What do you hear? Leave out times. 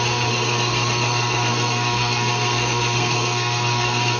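Steady electrical hum, a low drone with a thin higher tone above it, unchanging throughout.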